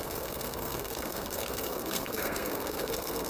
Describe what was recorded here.
A long and sad rain befall on the gloomy land.